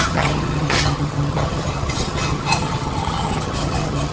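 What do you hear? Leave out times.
Kitchen knife scoring through the scales and skin of a whole sea bream on a wooden cutting board: scattered faint crisp cuts and light knocks of the blade.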